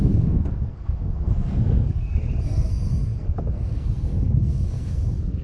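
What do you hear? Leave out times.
Wind buffeting the microphone: a loud, uneven low rumble.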